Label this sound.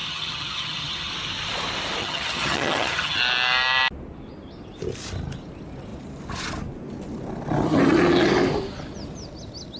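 bear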